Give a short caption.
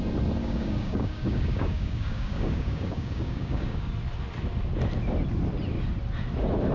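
Wind buffeting the microphone of a camera moving at cycling speed, a steady low rumble.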